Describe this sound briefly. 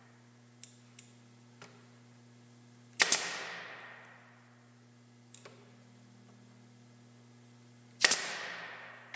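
Pneumatic finish nailer firing finishing nails into wooden corner trim.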